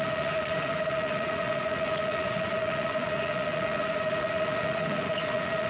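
A steady hum at one fixed pitch with a fainter overtone, with a faint click at the start and another a little under half a second in.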